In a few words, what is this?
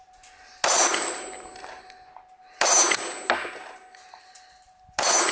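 pistol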